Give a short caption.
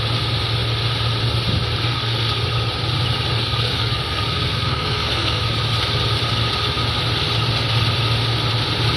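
8070 rice combine harvester running steadily as it cuts standing paddy: a low engine drone with a faint higher whine, growing a little louder as the machine comes closer.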